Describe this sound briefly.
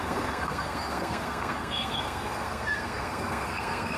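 Passenger train coaches rolling past on steel rails, their wheels squealing with several thin high tones over a steady rumble.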